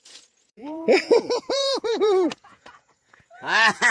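People whooping in excitement: a run of four or five loud rising-and-falling "woo" hoots, then another excited cry near the end.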